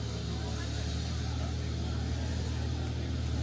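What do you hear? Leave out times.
A motor vehicle's engine running with a low steady hum.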